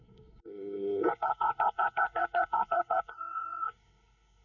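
Telephone dialing: a dial tone for about half a second, then a quick run of about a dozen touch-tone keypad beeps and one longer single beep that cuts off suddenly.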